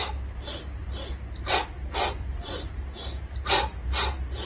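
A woman doing Warrior Breath, an intense yogic breathing exercise: short, forceful breaths about twice a second, inhaling in two parts through the nose and exhaling in two parts through the mouth.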